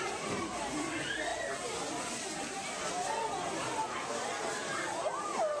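A crowd of people talking and exclaiming at once, many overlapping voices, with one voice swooping up into a high excited cry near the end.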